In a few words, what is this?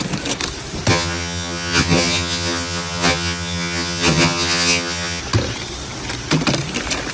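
plastic bottle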